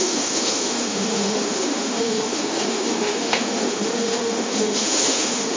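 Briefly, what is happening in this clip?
Paneer tikka pieces on skewers sizzling on a hot flat tawa, the sizzle flaring up louder several times.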